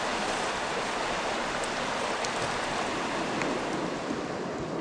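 Fast, deep river water rushing steadily over boulders and rocks.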